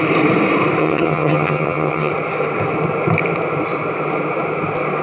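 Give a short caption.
Steady machinery hum with a high whine held over it, from ground machinery around a parked airliner. It is broken by a few sharp clicks and knocks.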